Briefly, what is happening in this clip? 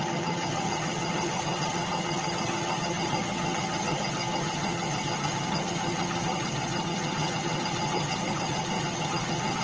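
Small benchtop metal lathe running at steady speed, its motor and gearing giving an even mechanical hum with a stack of steady tones, while the turning tool cuts a white plastic roller.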